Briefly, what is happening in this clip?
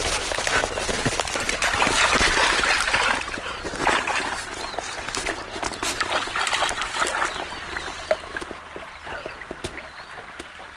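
A Labrador–Belgian Shepherd mix dog splashing and wading about in a shallow stream, water sloshing and splattering around its legs over the trickle of the stream.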